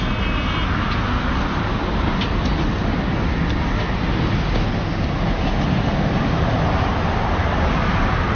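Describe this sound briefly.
Busy street ambience: a steady rumble of road traffic beside the walkway, with passers-by talking.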